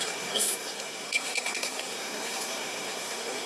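Tempering seeds heating in oil in a non-stick pan: a steady low sizzle with a few sharp pops as the seeds start to crackle, one a little under half a second in and three in quick succession around one to one and a half seconds in.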